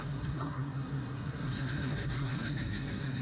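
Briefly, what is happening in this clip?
Classic muscle car engines running at a steady low idle as the cars roll slowly away.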